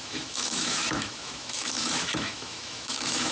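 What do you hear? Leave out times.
A large kitchen knife slicing through a head of purple cabbage.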